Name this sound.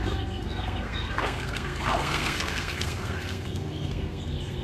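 bird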